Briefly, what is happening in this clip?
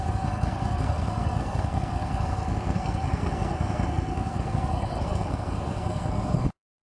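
Small portable tire compressor running, a steady buzzing hum with fast pulsing as it pumps air into a small tractor tire.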